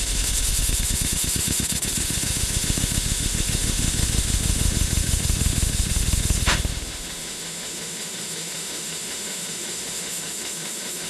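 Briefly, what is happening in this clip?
Laser engraver marking a logo into a silver coin.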